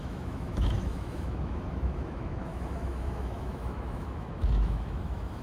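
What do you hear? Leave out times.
BMX bike riding on a concrete skatepark: tyres rolling.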